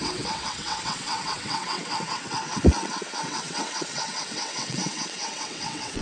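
Battery-powered Brio toy train whirring along wooden track with an even, rapid ticking while it tows a wooden engine. A single sharp click comes about two and a half seconds in.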